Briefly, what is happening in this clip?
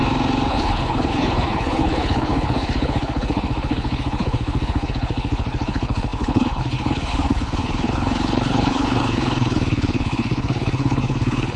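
Beta RR 450 four-stroke single-cylinder enduro engine under way, its pitch rising and falling over and over as the throttle is opened and closed. Now and then there is a short knock.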